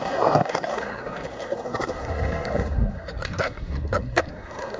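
Skateboard wheels rolling on concrete, with several sharp clacks of the board hitting the ground, the loudest a little over four seconds in.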